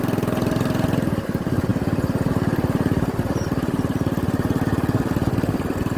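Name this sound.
motorcycle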